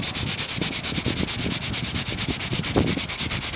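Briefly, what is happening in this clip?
Sandpaper rubbed by hand in fast, light back-and-forth strokes over cured body filler on a roof panel.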